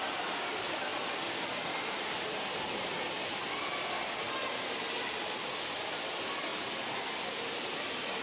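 Steady rush of churning water in an indoor swimming pool, fed by a gushing water-slide outlet and pool jets, with faint voices under it.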